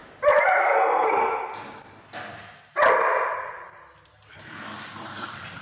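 A dog barking twice: two loud, drawn-out calls about two and a half seconds apart, each trailing off over about a second.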